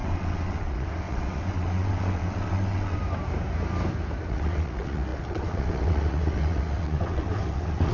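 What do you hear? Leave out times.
Heavy diesel engines of dump trucks and a bulldozer running steadily with a deep drone.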